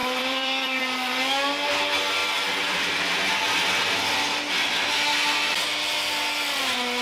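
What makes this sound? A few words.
router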